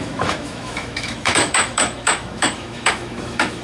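Air hockey puck and mallets clacking in a rally: sharp plastic hits with a bright ring, one early on, then a quick run of them about every third of a second from about one and a half seconds in.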